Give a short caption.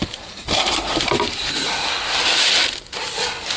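Cardboard box being handled and opened.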